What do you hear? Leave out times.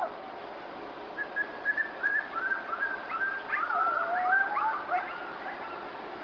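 A group of coyotes howling and yipping together: many overlapping, wavering calls that glide up and down.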